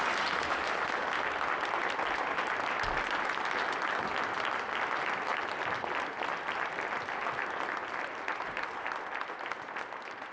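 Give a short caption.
Audience applauding.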